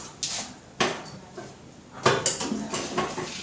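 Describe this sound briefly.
Irregular clinking and clattering of kitchen utensils and dishes, spoons knocking against bowls as they are handled.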